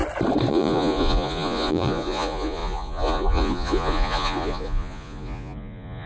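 Hooked red-bellied pacu thrashing and splashing at the water's surface as it is hauled in on a rod: a run of irregular splashes, loudest about half a second in, that die away about four and a half seconds in as the fish is lifted clear.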